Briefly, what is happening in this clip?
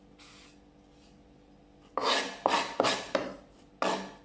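Kitchen knife cutting onion and tapping down on a cutting board. The cuts come in separate strokes.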